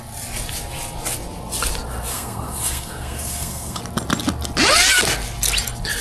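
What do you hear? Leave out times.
A long zipper being unzipped along the seam of a folding fabric solar blanket, splitting it into two separate panels. It comes in several rasping pulls.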